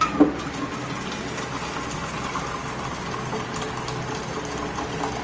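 A few light knocks, then a steady watery hiss.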